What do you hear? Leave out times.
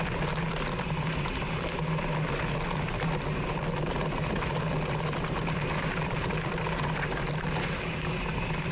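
Mountain bike riding a dirt trail, heard from a handlebar-mounted GoPro.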